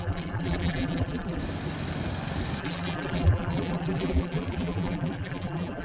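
Quad bike's engine running steadily as it drives along, a continuous low drone.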